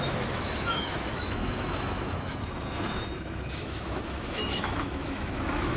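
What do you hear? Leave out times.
A bus passing close by.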